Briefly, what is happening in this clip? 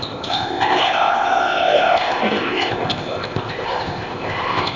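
Live basketball game sound in a gymnasium: a ball bouncing on the hardwood court amid many overlapping crowd and player voices and shouts.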